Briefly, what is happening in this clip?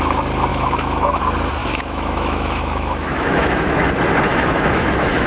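Motor vehicle running: a steady engine hum.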